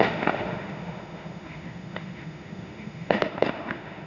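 Distant aerial fireworks shells bursting. A loud double bang just after the start echoes away over about a second, with a smaller pop half a second in, then a quick cluster of three or four sharp bangs near the end.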